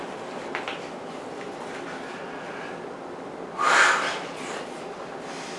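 A man's single sharp breath through the nose about three and a half seconds in, against low room noise, as a lifter sets up under a barbell. There is a faint click about half a second in.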